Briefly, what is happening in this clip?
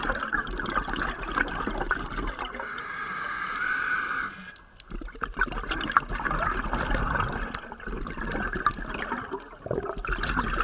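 Underwater water noise heard through a camera's waterproof housing: a steady rushing and bubbling that dips briefly a few times.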